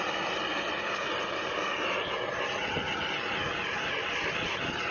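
Hose-fed gas torch burning steadily as it shrinks the outer heat-shrink sleeve onto a medium-voltage cable joint.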